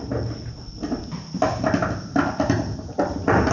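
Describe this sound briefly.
Hand tools clicking and tapping on the metal camera mount as a jam nut is run onto its threaded extension and tightened: a scatter of small uneven clicks and knocks.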